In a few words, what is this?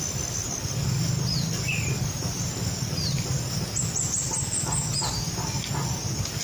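insects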